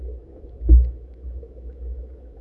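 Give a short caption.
Underwater sound picked up by a camera on a speargun: a low rumble of water moving past the gun, with scattered knocks from handling.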